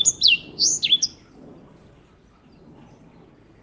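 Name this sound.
finch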